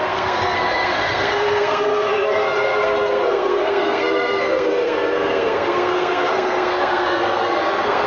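Loud, steady din of a crowd in a basketball gym: many voices overlapping, with long held tones running through it.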